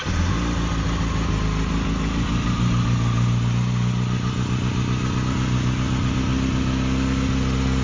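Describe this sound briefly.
Kawasaki Ninja ZX-6R 636's inline-four with a Scorpion Red Power exhaust being started. A faint steady whine comes first.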